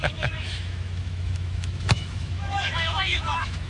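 A soccer ball is kicked for a corner, a single sharp thud about halfway through, over a steady low background hum. Faint voices call out just after the kick.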